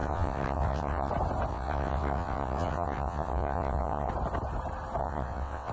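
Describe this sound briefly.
A small motorboat running steadily under way, its engine noise mixed with the rush of wind and water.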